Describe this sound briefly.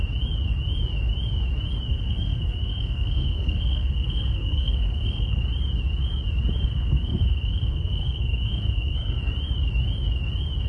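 Steady low rumble of wind and the ferry underway on its open deck.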